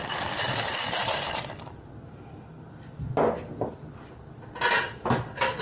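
Dry fusilli pasta poured into a pot of boiling water: a loud rushing rattle and hiss for about two seconds. From about halfway in, a few sharp metallic clinks of kitchenware.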